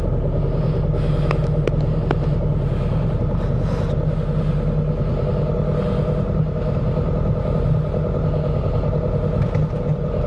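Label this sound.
motorcycle engine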